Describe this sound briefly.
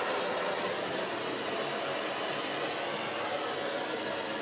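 Handheld gas torch burning with a loud, steady hiss as it heats a copper fitting and boiler wall for soldering.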